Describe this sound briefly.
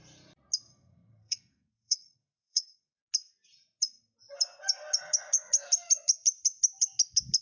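Lovebird calling.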